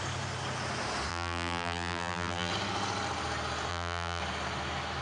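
Mid-1960s Plymouth hardtop's engine running as the car cruises slowly past, a low steady note that drops a little about a second in and then holds.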